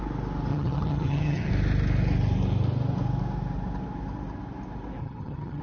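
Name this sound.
engine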